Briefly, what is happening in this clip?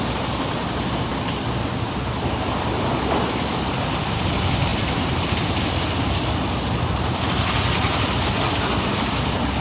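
Steady rushing noise of car wash machinery, with a Chevrolet Silverado pickup's engine running as the truck drives slowly into the wash bay.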